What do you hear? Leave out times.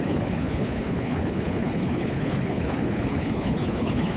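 Swollen river in flood, fast brown floodwater rushing past with a steady, even rush.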